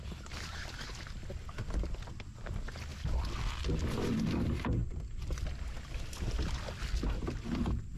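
A small boat being dragged through dense marsh vegetation in shallow water: plants brushing and scraping along the hull and water sloshing around the wading man's legs, louder about halfway through, with a low wind rumble on the microphone.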